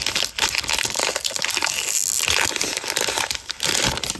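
Metallic foil wrapper of a 1998 Topps WCW/nWo trading card pack crinkling and tearing as gloved hands rip it open. A dense run of crackles that thins out near the end.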